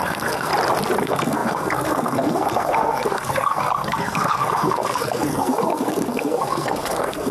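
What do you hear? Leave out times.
Water gurgling and churning around a phone's microphone held underwater, heard muffled and steady.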